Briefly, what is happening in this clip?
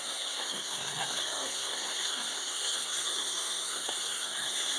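Bathroom faucet running steadily into a sink while a dog laps at the stream, faint irregular wet licks and splashes over the hiss of the water.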